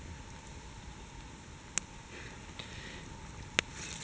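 Two sharp clicks, one about two seconds in and a louder one near the end, from a blackened camping pot handled by its clip-on metal gripper, over a faint steady low rumble of outdoor background.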